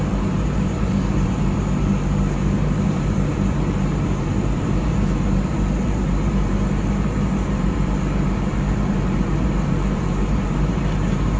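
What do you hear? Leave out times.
Steady low hum of vehicle engines in slow road traffic.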